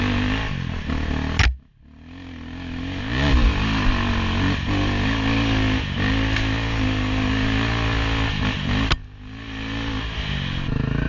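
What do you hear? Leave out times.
Enduro dirt bike engine rising and falling in pitch as the throttle is worked over rough trail, with clattering from the bike over the ground.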